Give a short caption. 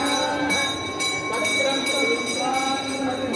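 Voices chanting in long, sustained, bending lines over a loudspeaker, with a steady high ringing tone running under them.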